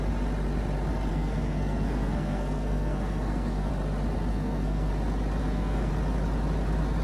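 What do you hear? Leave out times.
An engine running steadily at a constant speed, with a low, even drone.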